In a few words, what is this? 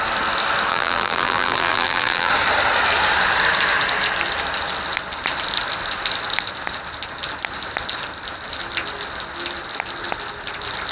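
rain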